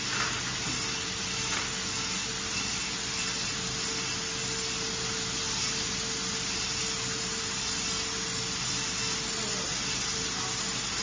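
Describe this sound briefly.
Inline PCB router running.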